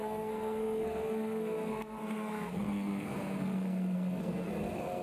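Superbike engines running at high revs along the straight, a loud steady engine note whose pitch drops slightly about two and a half seconds in as a bike goes past, with a second, higher engine note joining near the end.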